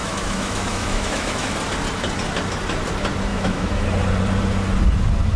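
A car engine idling: a steady low hum that grows louder near the end.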